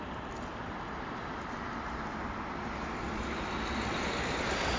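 Street traffic: a road vehicle approaching, its engine and tyre noise a steady rush that grows louder and brighter over the few seconds.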